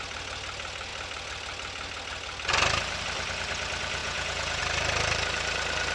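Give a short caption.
Farm tractor engine running steadily.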